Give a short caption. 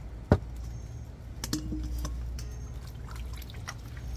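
Water pouring and trickling, over a steady low rumble, with a few sharp knocks.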